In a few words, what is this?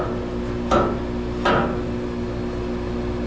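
knocking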